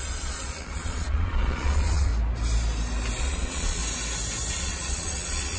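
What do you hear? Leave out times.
Aerosol brake cleaner hissing steadily as it is sprayed onto the ATV's front differential and axle area to wash off spilled gear oil.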